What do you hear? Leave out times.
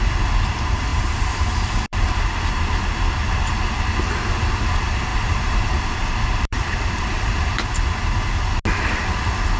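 Steady low rumble with a hiss over it, broken by four brief drops to silence.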